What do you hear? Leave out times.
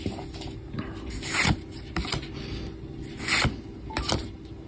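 Pokémon trading cards sliding against each other as they are moved one at a time to the back of the stack.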